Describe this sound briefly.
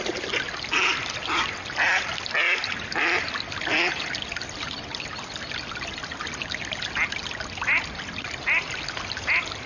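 Mallard quacking over a steady trickle of water.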